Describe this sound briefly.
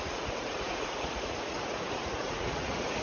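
Loud sea surf breaking and washing over black volcanic rocks.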